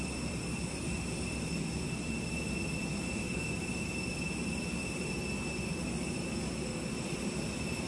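Jet airliner turbine noise on the apron: a steady high whine over a constant low rumble.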